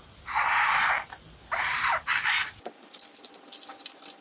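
Paper towel or cloth wiping the edges of a phone-sized touchscreen with rubbing alcohol: a few soft, faint swishing strokes, then several small faint ticks near the end.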